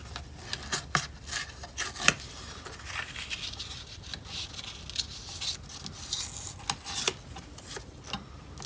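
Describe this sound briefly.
Painted paper being handled and torn by hand: soft, irregular rustles and crisp snaps, with a few longer rasping rips.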